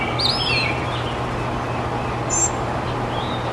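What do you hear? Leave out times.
Northern mockingbird singing.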